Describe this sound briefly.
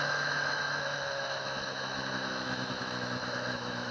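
Formula 1600 single-seater race car's engine running hard at high revs, recorded onboard, with a steady rush of wind and road noise.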